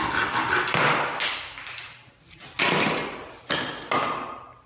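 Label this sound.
hand saw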